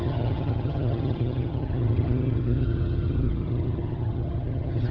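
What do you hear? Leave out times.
Motorcycle engine running as the bike rolls slowly downhill, its pitch rising and falling with the throttle.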